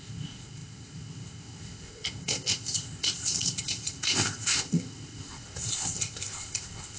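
A metal clip being handled on the rim of a glass jar, clicking and clinking against the glass in a quick run of small sharp clicks midway through, over a faint steady low hum.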